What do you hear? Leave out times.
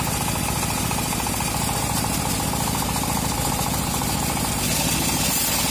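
The engine of a homemade bandsaw mill runs steadily, driving the band blade.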